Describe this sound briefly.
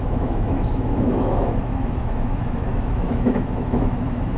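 JR West 223 series 2000 electric multiple unit running at speed, heard from inside the passenger car: a steady rumble of wheels on rail with scattered clacks and knocks.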